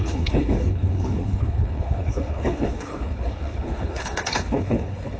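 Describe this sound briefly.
JR West 201 series electric commuter train running, heard from the driver's cab: a continuous low rumble with the wheels clacking over rail joints and a steady hum.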